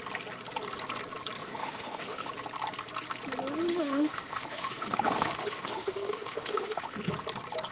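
An aquaponics bell siphon draining the grow bed down its standpipe: a steady rush of water, louder for a moment about five seconds in. The siphon is still running as the water level drops toward the point where it should break.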